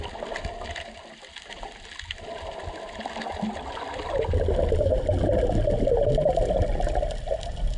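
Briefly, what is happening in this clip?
Sea water gurgling and sloshing.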